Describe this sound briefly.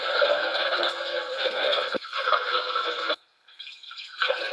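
Water running from a bathroom sink tap into the basin, splashing as hands are washed under it.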